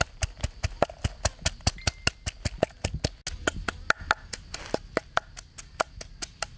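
Rapid, even knocking, about five sharp strikes a second, with a brief break about three seconds in.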